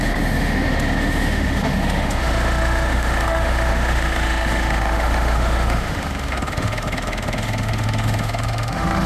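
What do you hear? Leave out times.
Case tractor engine running while it backs a wagon through snow.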